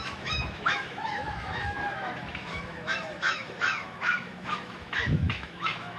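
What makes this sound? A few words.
animal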